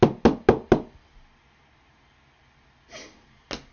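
Trading cards being handled at the table: four quick sharp taps in the first second, then a brief rustle and a single click near the end.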